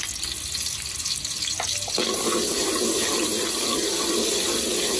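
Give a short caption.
Minced garlic sizzling in hot oil in a metal wok, with a slotted metal spatula clicking and scraping against the pan.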